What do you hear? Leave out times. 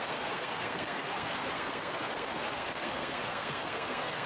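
Steady, even rush of a stream's running water.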